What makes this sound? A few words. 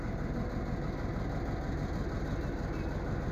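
diesel locomotive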